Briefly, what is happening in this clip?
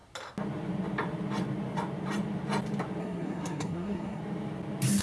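MIG welding.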